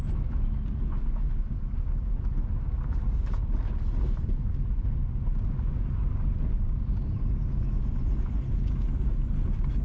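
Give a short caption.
Steady low rumble of a car's engine and tyres on the road, heard from inside the cabin while driving slowly, with a few faint high-pitched tones now and then.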